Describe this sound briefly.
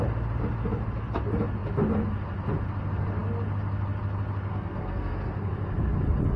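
A pickup truck idling with a steady low hum while it backs slowly under a fifth-wheel trailer.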